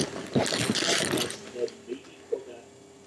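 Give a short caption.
Plastic sleeve pages in a ring binder crinkling and rustling as a page is turned.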